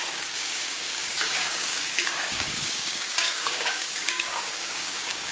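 Chicken pieces and pork belly sizzling in a wok while a metal spatula stirs and scrapes them, with short scrapes of metal on the pan over a steady frying hiss.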